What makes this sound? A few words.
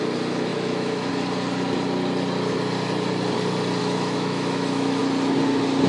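engine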